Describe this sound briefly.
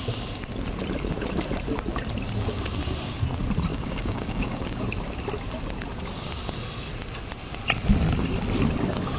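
Scuba regulator breathing underwater.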